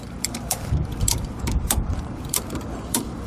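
Ratchet mechanism of an Erickson Winder tie-down strap clicking as its handle is cranked to tighten the strap: a series of sharp clicks, roughly one every half second.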